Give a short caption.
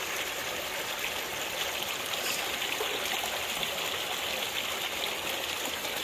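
Shallow creek running steadily over stones and gravel.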